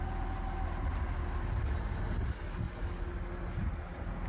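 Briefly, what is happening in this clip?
Chevrolet Corvette's 400 hp LS2 V8 idling steadily, with a stretch of rushing noise over it in the later middle part.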